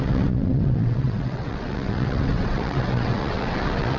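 Steady rain with a low rumble of thunder that fades away over the first two seconds.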